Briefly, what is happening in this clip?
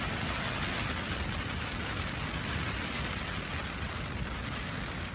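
Steady road noise of a car in motion: tyres on asphalt and wind, a low rumble under an even hiss.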